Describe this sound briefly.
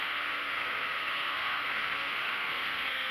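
Motorcycle riding at highway speed: steady, loud wind rush over the microphone with the engine's hum underneath.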